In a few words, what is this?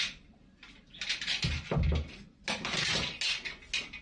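plastic ruler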